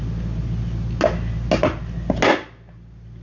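Several sharp clicks and taps in quick succession, about a second and a half to two and a half seconds in, over a steady low hum that then cuts out suddenly.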